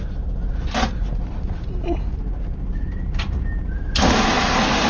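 Pressurised hot water rushing out of the opened drain on a hydronic valve with a sudden loud hiss about four seconds in: the isolated line is still under a lot of pressure. A sharp click about a second in comes before it, over a steady low hum.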